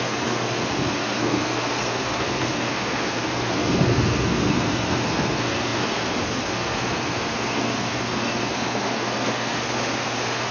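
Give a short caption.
Thunderstorm: steady rain falling.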